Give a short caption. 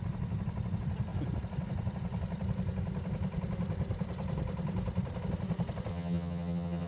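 Engine of a vintage two-wheeled walking tractor running steadily under load as it pulls a plough through the soil.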